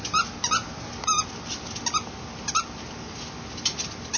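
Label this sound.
squeaky toy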